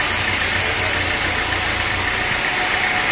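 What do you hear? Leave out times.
An engine running steadily.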